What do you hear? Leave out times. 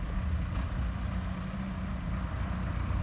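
Yanmar HS2000 sugarcane harvester's diesel engine running steadily, getting gradually louder.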